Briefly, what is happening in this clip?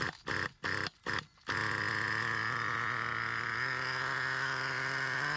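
Traxxas Revo 3.3's small two-stroke nitro engine turning over in five quick bursts.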